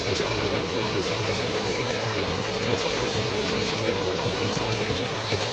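Baopack VP52IIB vertical form-fill-seal packing machine and its snack packaging line running: a steady mechanical clatter and whir with a faint constant hum.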